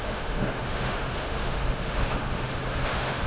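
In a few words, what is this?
outboard motor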